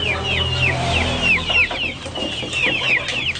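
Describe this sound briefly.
Many chickens calling together: a dense, unbroken stream of short, high cheeping calls, with lower clucks mixed in now and then.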